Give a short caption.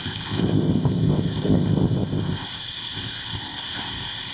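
Compact farm tractor's engine running while it pulls a rear rotary tiller through dry field soil.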